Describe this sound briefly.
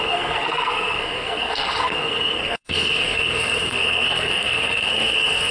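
A dense spring peeper frog chorus: many short, high rising peeps overlapping in a continuous wall of sound.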